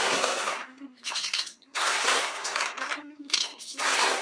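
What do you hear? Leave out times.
Ice cubes dropped into a bowl of water, clattering and splashing in repeated bursts.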